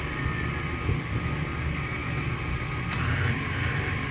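KitchenAid Artisan stand mixer running steadily, its flat beater churning cupcake batter in the steel bowl, with a single sharp click a little after three seconds in.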